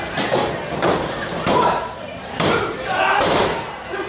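Sharp slaps and thuds on a wrestling ring's canvas-covered mat, about five in all, the loudest two in the middle.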